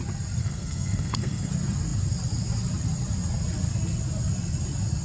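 Forest ambience: a steady high-pitched insect drone over a low steady rumble, with two sharp clicks about half a second and a second in.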